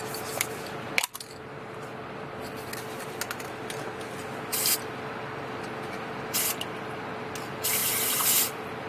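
Krylon chrome metallic aerosol spray paint can spraying onto water in short hisses: three bursts, about five, six and a half and eight seconds in, the last the longest. A box fan hums steadily underneath.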